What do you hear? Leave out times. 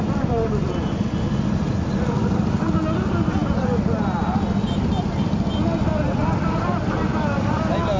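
A pack of motorcycle engines running behind racing bullock carts, with many voices shouting and calling over them.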